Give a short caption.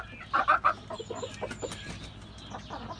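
Chickens clucking in a coop.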